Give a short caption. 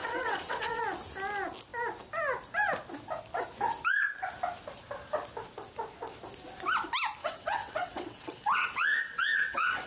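A litter of 17-day-old Samoyed puppies crying.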